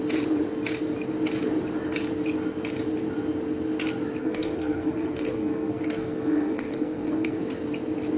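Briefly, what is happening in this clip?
Small kitchen knife cutting green chillies by hand, blade pressed against the thumb.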